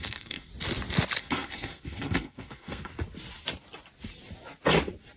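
Close handling noises: a run of rustles and light clicks for about three seconds, then a single sharper knock about five seconds in.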